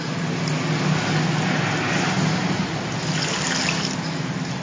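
Water poured from a steel bowl into an aluminium basin of grated coconut, splashing for about a second near the end, after a stretch of hands squishing the wet coconut. This is water being added to grated coconut to press out coconut milk.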